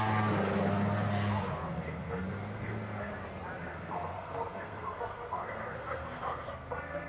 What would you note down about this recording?
British Motorcycle Grand Prix 2006 ... MotoGP race ... one point stereo mic to mini-disk ...